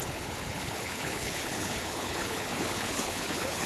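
Small waves washing in and out over a sandy shallow shore, a steady wash of water noise with wind buffeting the microphone.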